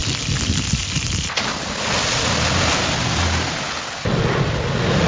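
Off-road trucks driving on a dirt and rock trail, with wind buffeting the microphone over the vehicle noise. The sound changes abruptly twice.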